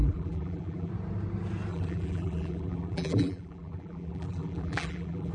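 Kitchen knife cutting through a thick leek and knocking on a wooden cutting board, three separate knocks with the loudest about three seconds in, over a steady low hum.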